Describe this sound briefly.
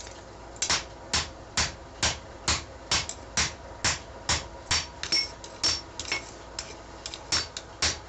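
Steel being forged.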